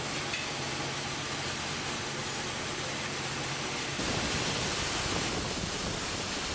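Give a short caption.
The steamboat Natchez's steam engine running, a steady mechanical hum.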